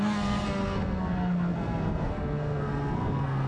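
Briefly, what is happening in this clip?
Engine of a 1600-class banger race car, heard from inside the stripped cabin, revving up and easing off in two long swells.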